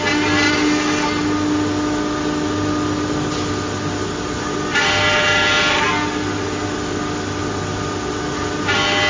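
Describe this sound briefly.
STYLECNC STM1325CH CNC router spindle machining a wooden door panel: a steady machine hum.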